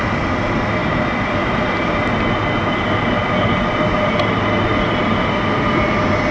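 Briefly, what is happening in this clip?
RB 45 regional train running in the station.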